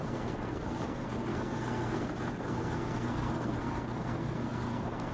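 Motorboat under way: its engine drones steadily with a constant low hum, mixed with the rush of the churning wake.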